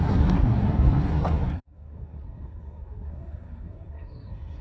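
Loud street noise with a steady low hum, which cuts off abruptly less than two seconds in; then quiet outdoor background with faint bird chirps.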